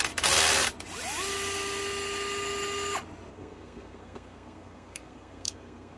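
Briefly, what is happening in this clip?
Cordless electric screwdriver backing screws out of an RC car chassis: a rapid run of clicks and a short harsh burst as a screw breaks loose.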